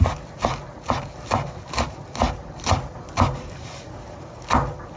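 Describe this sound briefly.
Chef's knife chopping curly parsley on a bamboo cutting board.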